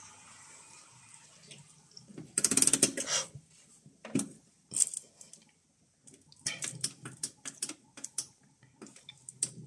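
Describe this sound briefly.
Whirlpool AWE7516/1 washing machine.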